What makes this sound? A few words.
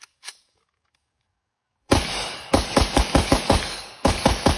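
rifle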